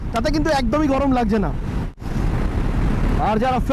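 A man talking over the steady wind and riding noise of a KTM 390 Adventure motorcycle at highway speed. The sound cuts out sharply for a moment just after halfway, then only wind and road noise are heard for about a second before the talking resumes.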